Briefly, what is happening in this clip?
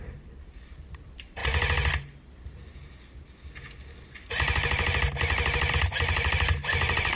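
Airsoft rifle firing full-auto bursts of BBs.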